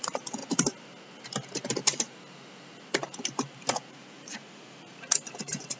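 Computer keyboard typing: irregular runs of quick keystrokes with short pauses between them, as code is typed and partly deleted.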